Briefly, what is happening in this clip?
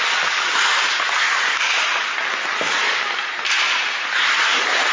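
Ice hockey play: skate blades scraping the ice in a hiss that swells and fades, with a few sharp clacks of sticks and puck.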